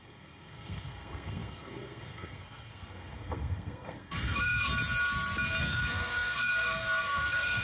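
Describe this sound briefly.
Steam hissing from a 2-8-0 steam locomotive, swelling and fading.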